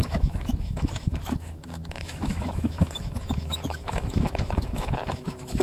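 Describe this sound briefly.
Irregular knocks and clunks from a wooden Mirror dinghy's hull and fittings as gear is handled aboard.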